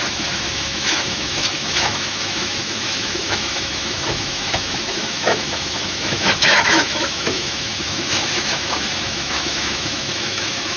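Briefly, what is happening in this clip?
Steel trowel scraping and spreading wet cement mortar.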